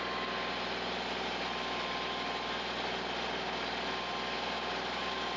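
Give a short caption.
Kubota L2800 tractor's three-cylinder diesel engine running steadily under load while pulling a two-bottom plow through the soil.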